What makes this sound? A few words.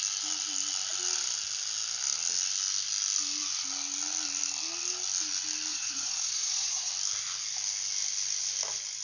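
electric toothbrush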